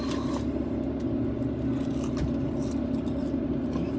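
Steady hum inside a parked car's cabin, its engine idling, with a few faint clicks. A brief vocal sound from the man right at the start is the loudest moment.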